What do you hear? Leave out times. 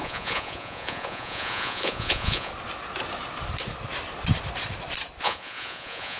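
Scattered sharp metallic clicks and clinks of pliers working the shoe springs of a Suzuki Palette's rear drum brake as the brake shoes are taken off.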